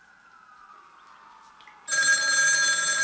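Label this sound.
telephone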